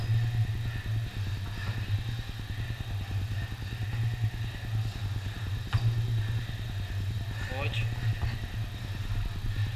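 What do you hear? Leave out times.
A steady low hum runs throughout, with a few faint knocks as an athlete works through burpees on rubber gym flooring.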